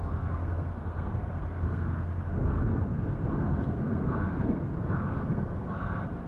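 A train passing: a diesel locomotive's low engine drone that drops away about two and a half seconds in, over a steady rumble with a regular beat roughly every two-thirds of a second.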